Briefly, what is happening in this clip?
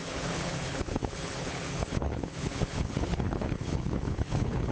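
Multirotor drone's electric motors and propellers humming steadily, heard from the camera carried on the drone.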